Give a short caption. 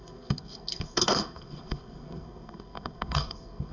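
A trading-card pack opened with a utility knife: the blade slits the plastic wrap.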